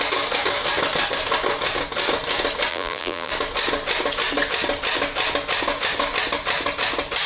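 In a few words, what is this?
vegetable slicer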